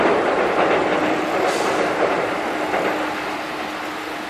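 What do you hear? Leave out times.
JR West 103-series electric train crossing a steel girder railway bridge, its wheels running over the bridge with a steady hum beneath.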